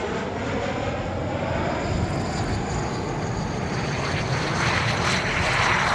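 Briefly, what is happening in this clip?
A fixed-wing aircraft flying past.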